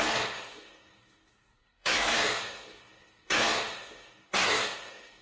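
Four single shots from a Colt M4 short-barreled rifle in 5.56 mm fitted with a Troy Industries Claymore muzzle brake. The shots are fired one at a time, the gaps shortening from about two seconds to one, and each shot dies away over about a second.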